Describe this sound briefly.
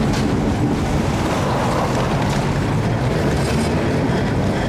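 Hiroden 100-type tram car 101 running on street track, heard from inside the old wooden car: a steady rumble and clatter of wheels on rails.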